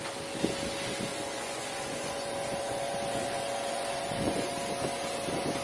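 Outdoor background noise: a low rush of air on the microphone under a steady mechanical hum, with a few held tones, from an unseen machine or engine. The hum fades out near the end.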